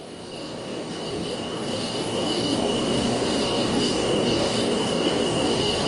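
Crickets chirping in short groups of rapid pulses, a few groups a second, over a steady high tone and low background noise; the ambience fades in gradually.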